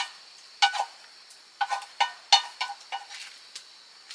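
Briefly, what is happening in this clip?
Wooden chopsticks scraping and tapping against a metal frying pan in a string of sharp clicks and scrapes.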